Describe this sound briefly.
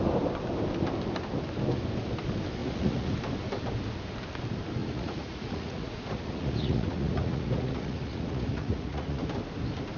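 Steady rain.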